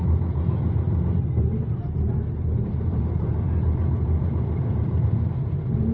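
Cabin sound of a Karosa LC735 coach under way: its diesel engine running steadily with road noise, heard from inside the bus.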